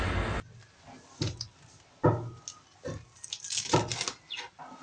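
Kitchen knife chopping spinach leaves on a plastic cutting board: irregular sharp chops, roughly one or two a second. Before them, a loud noisy intro soundtrack cuts off abruptly just over half a second in.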